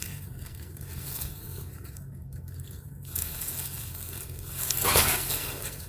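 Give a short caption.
Ferns and dry grass rustling and crackling as they are pushed aside.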